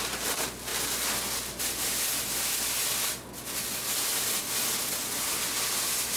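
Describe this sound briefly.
Plastic bags crinkling and rustling: chicken tenders shaken in a thin plastic bag to coat them in potato starch.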